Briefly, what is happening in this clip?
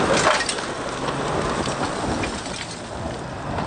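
Jeep Wrangler crawling up a rocky trail: its tyres crunch and grind over loose rock and gravel, with sharp cracks of stones, over a steady low engine drone.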